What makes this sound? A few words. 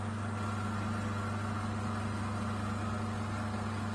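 electric hoist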